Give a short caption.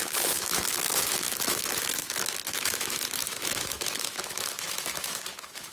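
Clear plastic bags crinkling and rustling as they are handled.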